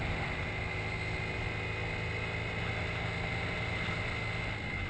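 Motor scooter's small engine running steadily at cruising speed, a constant drone with a faint high whine over road and wind noise.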